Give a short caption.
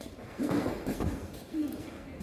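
Boxing sparring: irregular thuds and knocks of gloved punches and footwork on the ring canvas, with a few short grunts.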